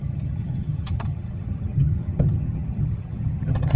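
Car cabin with the engine idling low, and a few light clicks. Two short dull thumps about halfway through are the loudest sounds.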